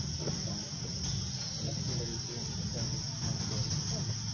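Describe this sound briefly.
Steady high-pitched drone of insects, unbroken throughout, over a low steady hum.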